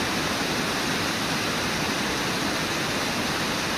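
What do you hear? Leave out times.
Steady, unbroken rush of Brooks Falls, river water pouring over the lip of the falls.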